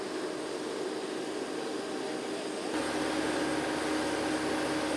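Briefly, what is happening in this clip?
Steady whining hum of aircraft machinery running on an airfield apron, with several steady tones over a noisy rush.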